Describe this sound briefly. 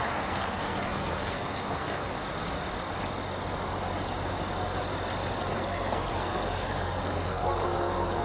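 Crickets and other field insects trilling steadily at a high pitch, with a low rustle underneath.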